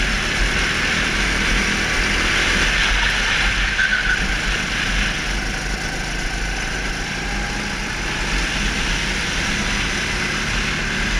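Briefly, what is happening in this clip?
Go-kart engine running at speed, heard from on board, its note swelling and easing several times with a steady low rumble underneath.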